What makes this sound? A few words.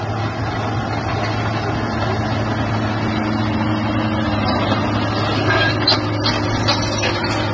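excavator engine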